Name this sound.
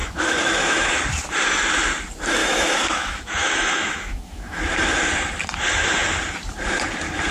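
breathing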